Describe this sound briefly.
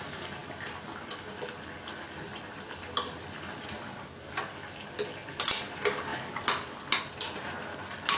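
Chicken and masala sizzling in a kadai over high heat while a spatula stirs and scrapes, knocking against the pan in repeated sharp clinks. This is the kosha stage, the released liquid being cooked off as the chicken dry-fries.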